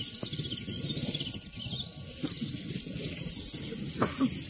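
Electric motor and gear drivetrain of a radio-controlled scale crawler truck whining as it crawls through snow, a steady high-pitched whine that wavers in pitch as the throttle changes.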